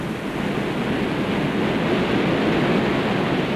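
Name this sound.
ocean waves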